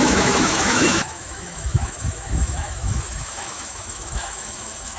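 Outdoor garden ambience: a steady high-pitched insect trill runs under low, irregular thumps and rumbles. For about the first second a loud rushing noise covers everything, then cuts off abruptly.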